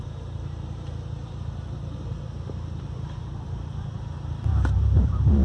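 Hip-hop track playing through a 12-inch Krack Audio KW-1204 subwoofer, heard inside the car cabin: a steady low bass hum, then a little under five seconds in the bass comes in much louder, with deep falling bass notes.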